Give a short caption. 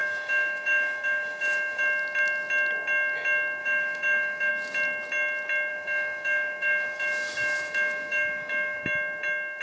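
Railway level-crossing warning bell ringing in a steady, even rhythm while the crossing gates are down for an approaching train.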